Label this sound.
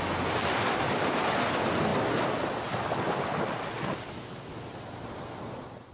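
ocean waves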